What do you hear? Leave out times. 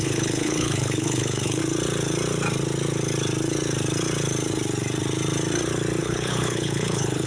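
Motorcycle engine running while riding down a dirt track.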